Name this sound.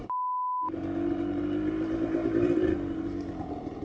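dirt bike engine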